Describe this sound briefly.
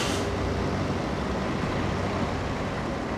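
Diesel lorry pulling a refrigerated semi-trailer, its engine running steadily as it drives off.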